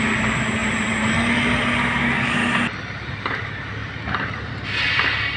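A machine running with a steady hum and hiss that cuts off abruptly about two and a half seconds in, followed by a few faint clicks.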